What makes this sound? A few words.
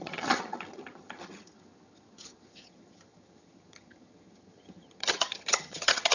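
playing cards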